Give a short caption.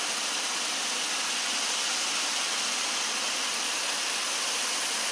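Shallow stream water rushing over rocks and small rapids, a steady, even rush of flowing and splashing water.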